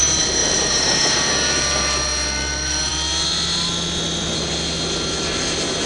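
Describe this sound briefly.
Align T-Rex 550 electric RC helicopter flying fast passes: a high whine and rotor noise, its pitch sweeping up and down again and again as it comes and goes.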